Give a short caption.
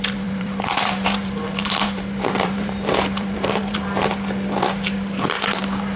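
Close-up mouth sounds of eating.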